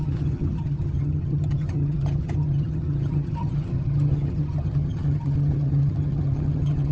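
A vehicle engine running steadily while driving on a rough dirt logging road, heard from inside the cab, with scattered small knocks and rattles, a cluster of them about one and a half to two seconds in.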